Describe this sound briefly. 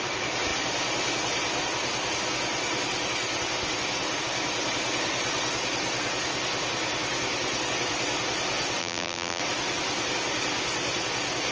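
Log-carriage sawmill running steadily, its saw cutting along a long, dry hardwood log.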